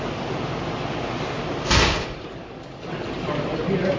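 A single strike landing on a heavy punching bag: one sharp, loud thud about two seconds in that dies away quickly.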